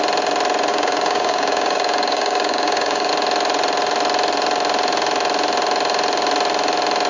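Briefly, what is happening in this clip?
8mm film projector running: a steady mechanical whir with a constant hum that does not change.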